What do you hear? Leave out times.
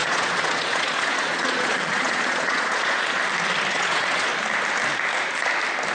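Audience applauding.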